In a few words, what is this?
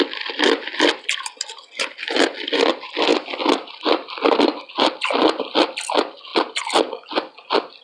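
ice chewing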